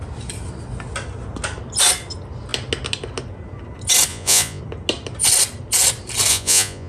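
Aerosol brake cleaner sprayed in short hissing bursts through an oil passage of a Nissan VG30DE engine block, flushing leftover metal bits out of the oil galleries. One burst comes early, then a rapid run of about eight bursts in the second half.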